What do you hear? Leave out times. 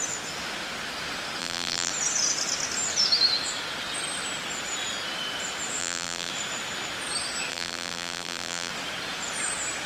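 Small birds chirping and twittering in many short, quick calls, some sliding up or down in pitch, over a steady background hiss.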